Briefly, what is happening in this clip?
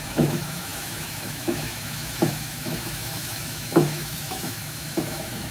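Goat liver pieces sizzling in hot oil in a kadai, with a wooden spatula stirring and knocking against the pan at irregular moments.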